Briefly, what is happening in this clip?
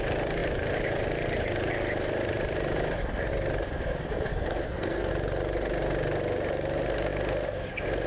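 Go-kart engine heard from the driver's seat, running hard as the kart laps the circuit. The engine note rises and falls, with a few brief drops as the driver eases off.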